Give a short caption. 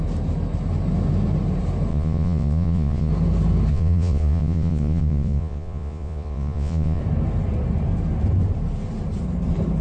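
Scania N230UD double-decker bus's five-cylinder diesel engine heard from the upper deck as the bus drives.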